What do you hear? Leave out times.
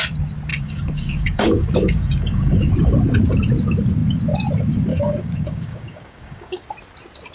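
Metal tools and a square steel tube being handled at a bench vise.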